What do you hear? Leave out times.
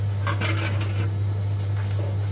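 A steady low electrical hum with scattered light clicks and taps as a soldering iron tip and wires are worked against an LED circuit board.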